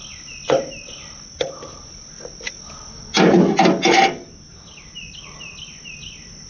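Metal clanks and knocks from hands and tools working on a diesel tractor's fuel lines while air is bled out: three single knocks about a second apart, then a quick run of four loud clanks about three seconds in. A steady high insect drone runs underneath.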